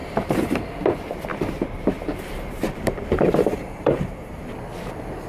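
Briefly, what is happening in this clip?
A thin wooden rolling pin knocking and rolling against a wooden board as saj bread dough is rolled out.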